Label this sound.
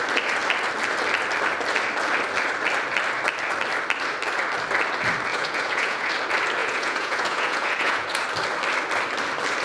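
applause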